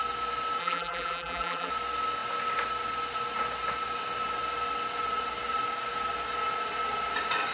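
KitchenAid stand mixer motor running steadily with a high, level whine, driving the pasta press's auger. A couple of light knocks about three and seven and a half seconds in.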